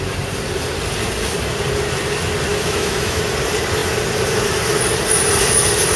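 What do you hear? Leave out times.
Articulated electric tram approaching and passing close by, growing louder as it nears.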